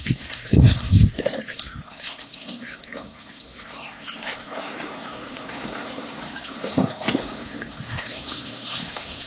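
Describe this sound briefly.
Water poured from a plastic dipper splashing over a person and dripping onto the floor, in irregular bursts with short pauses.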